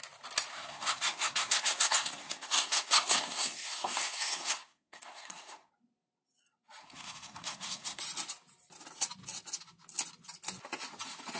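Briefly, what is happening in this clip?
Mini rotary tool with a small cutting disc whining as it cuts a balsa strip.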